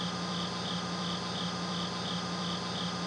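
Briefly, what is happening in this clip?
A steady, unchanging drone of several held tones, a low hum with higher tones above it, the highest of them fluttering rapidly.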